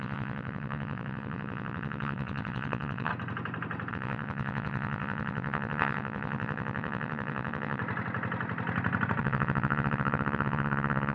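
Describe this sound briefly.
Quick G3000 Zeva hand tractor's single-cylinder diesel engine running steadily under load while harrowing a flooded rice paddy.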